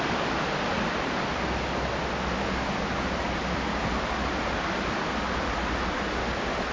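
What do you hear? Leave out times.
Rushing water of a river or waterfall: a steady, even hiss.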